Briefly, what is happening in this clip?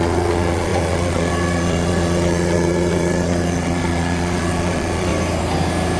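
A John Deere lawn tractor's engine running steadily as it pushes snow, heard from the driver's seat as a constant low hum.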